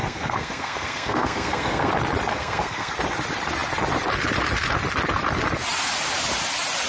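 Gusty wind buffeting the microphone over a flooded river in spate, in irregular surges. About two-thirds of the way in it switches abruptly to a steady rush of fast floodwater pouring through a walled channel.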